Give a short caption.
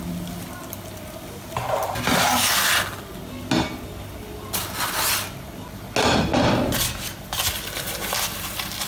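Slotted spatula scraping and clicking against a non-stick frying pan as a flatbread is turned, in several short bouts with quiet gaps between them.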